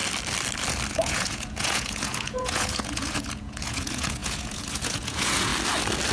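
Plastic Halloween treat bag crinkling as small hands grip and pull it open, in irregular bursts with a short lull of about a second near the middle.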